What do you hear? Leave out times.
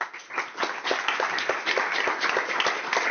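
Audience applauding.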